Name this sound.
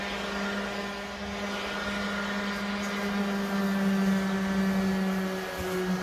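sander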